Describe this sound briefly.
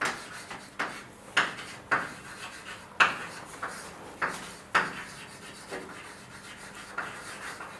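Chalk tapping and scraping on a blackboard as someone writes.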